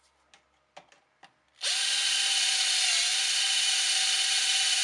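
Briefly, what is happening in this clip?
Cordless drill with a 5.5 mm bit boring into the head of a brass .45 Colt case, widening the primer pocket to take a 209 shotgun primer.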